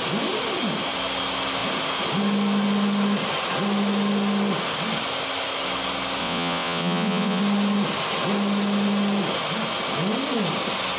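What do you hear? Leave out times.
Craftsman 2 hp router on a CNC machine running steadily with a high whine as a 1/16-inch tapered ball-nose bit profiles lettering in cedar. Under it, the machine's stepper motors sound as low tones that switch on and off and sweep up and down in pitch as the bit traces curves.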